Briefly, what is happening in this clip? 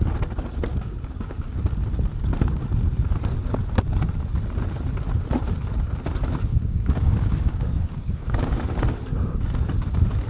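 Mountain bike descending a dirt downhill trail: a steady low rumble of tyres and wind, broken by frequent short clattering knocks and rattles from the bike.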